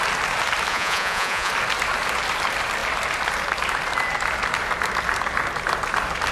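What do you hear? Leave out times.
Audience applauding steadily, a dense, even patter of many hands clapping.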